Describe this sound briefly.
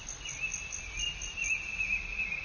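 Birds calling in several long whistled notes.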